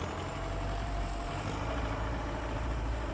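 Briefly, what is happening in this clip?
MTZ-82 tractor's turbocharged diesel engine working as the tractor pushes snow with a front blade, a whistle rising and falling as the revs change.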